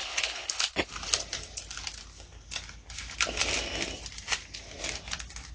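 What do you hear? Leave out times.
Foil wrapper of a Pokémon TCG booster pack crinkling and tearing as it is opened.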